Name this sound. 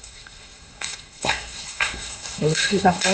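rolling pin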